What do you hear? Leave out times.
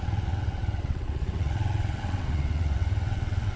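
Motorcycle engine running on the move, its pitch rising and falling with speed over heavy low rumble.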